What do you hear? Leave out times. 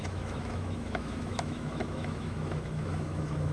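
Outboard motor of a patrol boat running at low speed, a steady low hum.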